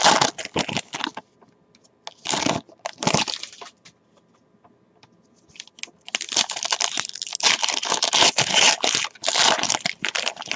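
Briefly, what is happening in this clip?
Foil trading-card pack wrapper being torn open and crinkled, in irregular bursts with short silent gaps between them.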